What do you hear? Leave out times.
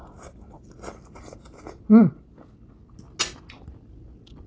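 Close-up chewing of a mouthful of stir-fried bamboo shoots, with many small wet crackles and crunches.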